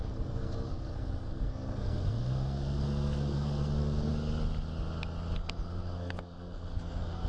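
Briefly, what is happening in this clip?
Dune buggy engine running steadily under way, its revs falling and climbing again several times.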